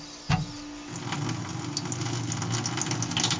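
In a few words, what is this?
faucet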